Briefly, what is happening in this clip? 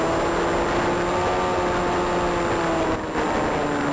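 Electric motor and propeller of an RC flying wing in flight, heard over a constant rush of wind and hiss: a whine that rises and falls in pitch with the throttle in the first part.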